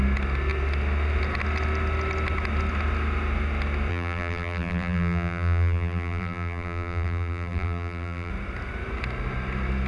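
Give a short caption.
Motorcycle engine under way through a series of bends, its pitch climbing as the throttle opens and dropping as it eases off, with several short dips where the rider shifts or rolls off for the next corner.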